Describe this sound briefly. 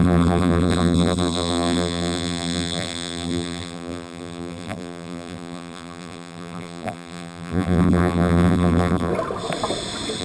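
Scuba diver breathing through a regulator underwater.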